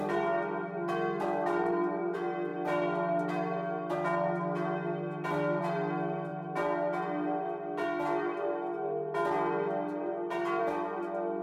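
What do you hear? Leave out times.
Three rust-covered 1954 steel church bells, swung by electric bell motors, ringing together in a full peal heard close up inside the bell chamber. Their clapper strikes overlap in a steady, uneven stream over a long, loud ring of several tones.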